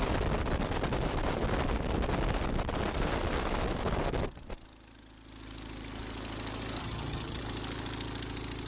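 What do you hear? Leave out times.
A 1037cc half-VW two-cylinder air-cooled aircraft engine running steadily on a test stand, turning a 54x20 propeller.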